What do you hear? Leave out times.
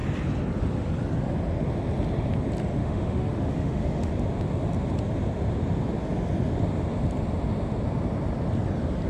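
Steady rushing noise of a river in flood, with wind buffeting the microphone.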